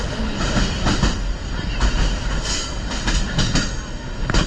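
Sagano Romantic Train carriage running along the track, heard from on board: a steady rumble of wheels on rail with irregular clacks.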